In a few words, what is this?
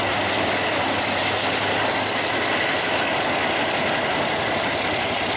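diesel locomotive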